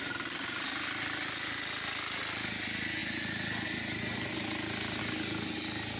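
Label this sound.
electric hammer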